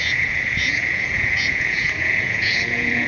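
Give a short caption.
A steady, shrill chorus of calling insects holding one high pitch.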